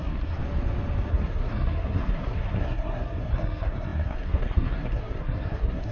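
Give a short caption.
SNCB double-deck passenger train (M6 coaches) moving along the platform: a steady low rumble of the wheels and running gear, with a faint whine that rises slowly in pitch.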